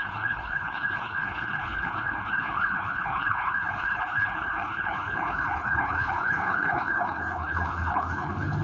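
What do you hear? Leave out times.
Fast-cycling two-tone siren of a MAN turntable-ladder fire engine (SHD 25) on an emergency run, growing steadily louder as it approaches, over the low rumble of heavy truck engines.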